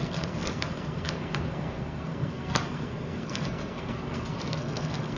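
Rabbit gnawing and tugging at a woven seagrass hay toy: irregular dry crackling and snapping of the grass, with one louder snap about two and a half seconds in.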